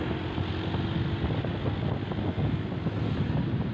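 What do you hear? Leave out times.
Wind noise on the microphone of a moving motorbike, over road and traffic noise.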